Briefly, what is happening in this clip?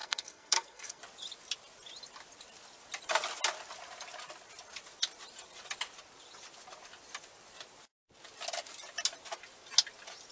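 Long-handled pooper scooper scraping and raking through wood shavings on a coop floor, with irregular clicks, knocks and rustles as it picks up droppings and bedding.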